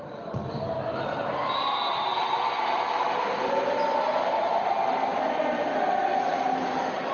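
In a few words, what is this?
crowd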